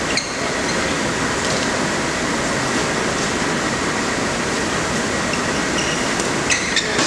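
Steady hall ambience of a badminton match: a constant hiss of crowd and room noise, with a sharp click about half a second in and two more close together near the end, badminton rackets striking the shuttlecock.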